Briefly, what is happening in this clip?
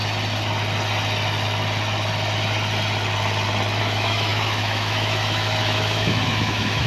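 Tractor diesel engine running steadily while working a ploughed field.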